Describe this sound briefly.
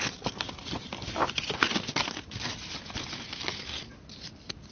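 Paper crinkling and rustling in irregular bursts as a handwritten raffle slip is handled.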